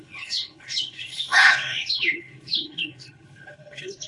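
Birds chirping: a run of short, high calls that slide downward, with one louder call about one and a half seconds in.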